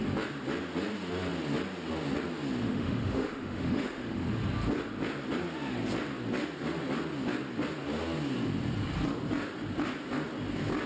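KTM dirt bike engine being revved hard over and over, its pitch rising and falling in quick repeated blips without a break.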